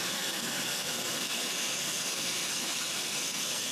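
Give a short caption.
Steady loud hiss and rush of machinery in a large factory hall.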